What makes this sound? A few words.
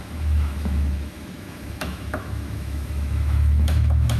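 treadmill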